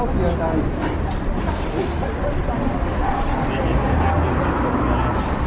bratislava, market at zilinska street - market atmosphere I
3 September 2010